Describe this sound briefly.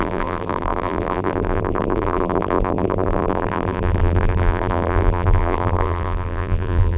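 Wind buffeting the microphone with a low, uneven rumble, over the noise of tyres rolling on a sandy, rocky dirt trail while riding.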